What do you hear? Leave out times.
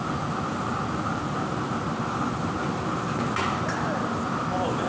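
Steady roar of a glassblowing hot shop's gas-fired furnace and glory hole burners.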